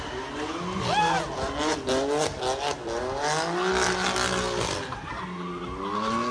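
BMW M3 doing a burnout: its engine is revved up and down again and again while the spinning rear tyres screech.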